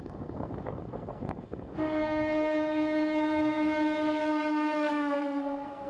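Horn of an oncoming MEMU electric train: one long, loud note starting about two seconds in and lasting about four seconds, dropping slightly in pitch near the end as the train draws level. Under it, the rattle and rumble of the moving train the sound is heard from.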